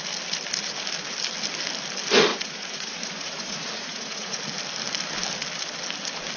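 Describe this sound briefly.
Pork sizzling and crackling steadily in a frying pan on a gas camping stove.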